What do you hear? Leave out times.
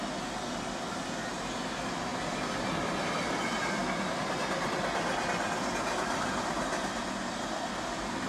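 Freight train rolling past, with a steady noise of its car wheels on the rails.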